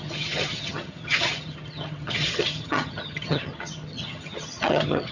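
Chickens clucking in the background, with a few light metallic clicks as a loosened motorcycle flywheel nut is handled and spun off by hand.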